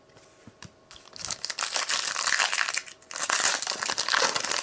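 Foil wrapper of a 2014 Panini Prizm Draft Picks trading-card pack crinkling and tearing as it is opened by hand, in two spells of about a second and a half each, starting about one and a half seconds in.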